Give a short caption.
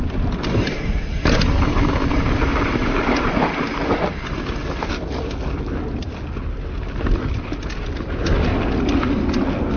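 A mountain bike riding over a rough dirt trail, with wind rushing over the microphone and a steady run of clicks, knocks and rattles from the bike.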